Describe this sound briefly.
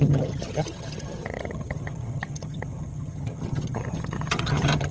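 Small waves slapping against an aluminium boat hull while a fish is reeled in.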